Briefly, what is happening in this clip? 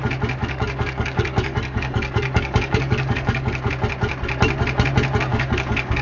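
Lanz Bulldog tractor's single-cylinder two-stroke hot bulb engine running steadily at idle, its exhaust beating in an even, rapid rhythm.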